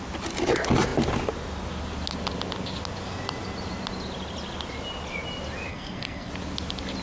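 Brief scraping and rustling with a few knocks about half a second in, from handling resin-and-metal orgonite pucks on concrete paving. Then scattered faint clicks, and a few short high bird chirps near the middle and toward the end.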